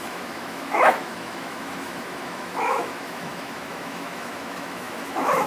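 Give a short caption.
Morkie puppies yipping while they play: about five short yips spread out.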